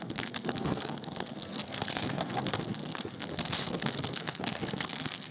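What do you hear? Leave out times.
Dog sled running fast over snow: a steady rushing scrape from the runners, with wind buffeting the microphone and a fine crackle throughout.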